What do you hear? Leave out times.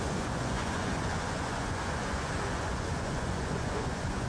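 Black Sea storm waves surging and crashing against the harbour, a continuous heavy roar with wind buffeting the microphone.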